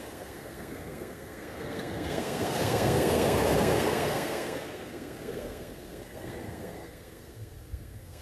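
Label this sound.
ocean waves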